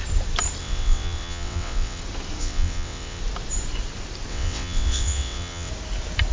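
Short, very high chirps, a few at a time, over a low rumble, with scattered small clicks from eating whole fried crappie.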